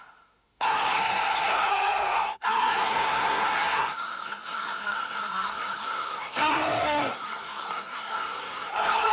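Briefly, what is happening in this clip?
A rapid series of people, mostly men, screaming very loudly into a handheld microphone one after another.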